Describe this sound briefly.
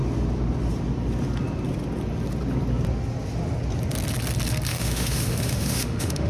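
Grocery store ambience with a steady low hum, with a few light clicks from a plastic shopping basket and its metal handles being carried.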